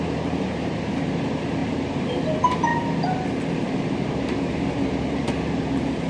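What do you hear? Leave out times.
Steady low hum of air conditioning.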